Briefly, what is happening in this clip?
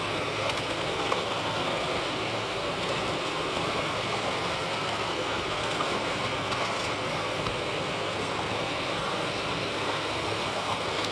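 Steady rush of shallow water flowing over a sloped concrete spillway.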